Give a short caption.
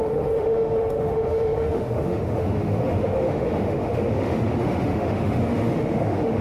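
Keisei electric train running at speed, heard from inside the car: the traction motors growl with a steady tone over the rumble and clatter of the wheels on the rails.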